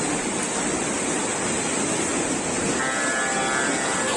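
Floodwater rushing fast along a street, a steady rushing noise. About three seconds in, a few steady tones come in over it.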